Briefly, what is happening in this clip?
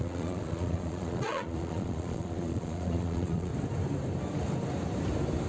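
Ashok Leyland bus's diesel engine and road noise heard in the driver's cab while under way, a steady rumble with rattle.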